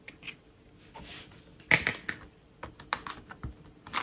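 Clear stamps and plastic stamping tools handled on a desk: a string of light clicks and taps, the sharpest about two seconds in.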